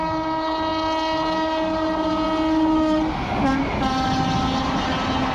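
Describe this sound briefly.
Indian Railways WAP-4 electric locomotive sounding its horn at a level crossing.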